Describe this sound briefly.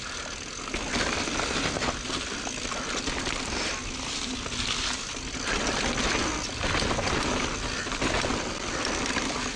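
Mountain bike riding a dirt trail: wind rushing over the microphone with tyre noise and frequent knocks and rattles from bumps.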